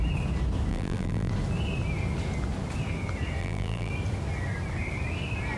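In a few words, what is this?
camera, birds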